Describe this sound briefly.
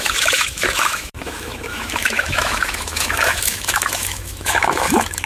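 Hands digging through wet mud and muddy water, giving irregular splashes.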